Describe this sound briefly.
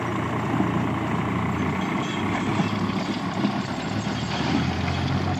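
Diesel tractor engine running under load, driving a PTO-powered rotavator whose blades churn the soil. This is a test run of the PTO after a repair for the PTO gear slipping into neutral.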